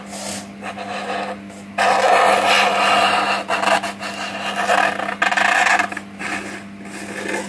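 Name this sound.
paint marker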